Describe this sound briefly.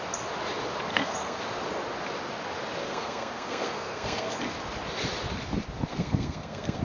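Footsteps crunching on gravel and wood chips as someone walks, with wind rushing over the microphone.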